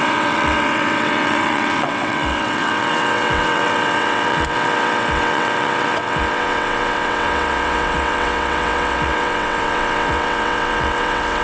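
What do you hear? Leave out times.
Small electric vacuum pump running steadily, pulling a vacuum on a filter flask during vacuum filtration. A steady hum made of many held tones.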